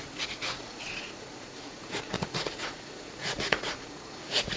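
Cutco kitchen knife slicing a sweet potato into chunks on a slatted wooden cutting board: irregular short clicks of the blade meeting the board, with a few scrapes.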